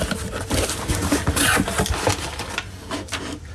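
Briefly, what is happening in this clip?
Cardboard shipping box being opened by hand and crumpled brown packing paper pulled out of it: irregular rustling and crinkling of paper and cardboard.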